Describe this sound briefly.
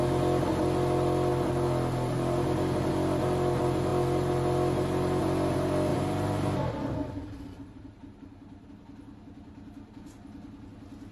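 Sazgar auto rickshaw's engine, started after its winter layoff, running at raised revs.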